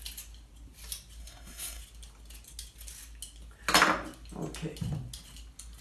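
Potatoes being peeled by hand: faint scraping and small clicks of the peeler and knife. About four seconds in comes one louder clank of kitchenware, as of a metal mixing bowl being handled.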